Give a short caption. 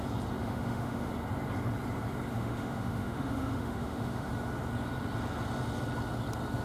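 Steady low rumble of distant traffic, even throughout, with no train passing.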